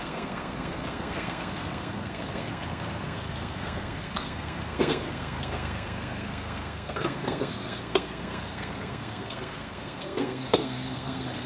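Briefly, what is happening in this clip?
Steady rain falling.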